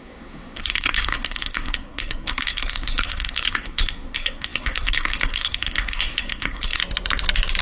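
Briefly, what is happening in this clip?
Typing on a Typemaster 180 mechanical keyboard with a brass plate, lubed and filmed Alpaca V2 linear switches, Durock V2 stabilizers and GMK keycaps. Fast runs of key strikes come in bursts, with brief pauses between them.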